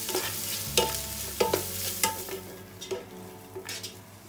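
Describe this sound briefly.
Sliced red onions sizzling in hot oil in a nonstick pot as a spatula stirs them, with repeated short scrapes and knocks of the spatula against the pot.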